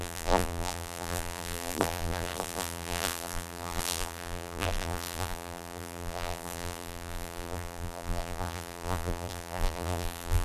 Trehörningsjö, vandring på stig - Walking trail
Walking alongside the Husån rapids through the woods on the trail back to Kerstins Udde for coffe discussions about the sound experiences on the soundwalk on World Listening Day, 18th july 2010.
Sweden, 18 July